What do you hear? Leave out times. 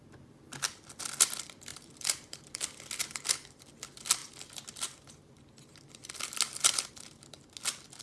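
Plastic 3x3 speed cube being turned rapidly during a timed solve.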